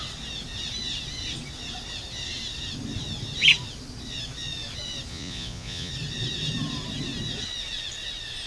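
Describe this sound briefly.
Wild songbirds calling.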